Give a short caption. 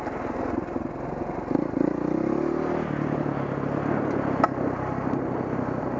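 Dirt bike engine running as it is ridden along a dirt trail, the revs rising and falling with the throttle.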